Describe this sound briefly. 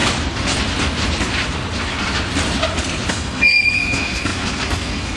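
Freight train of covered hopper wagons passing close behind an SNCF electric locomotive: steady rolling rumble with a rapid clatter of wheels over rail joints.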